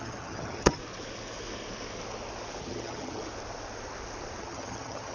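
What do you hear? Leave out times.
Steady rushing noise of a creek's flowing water.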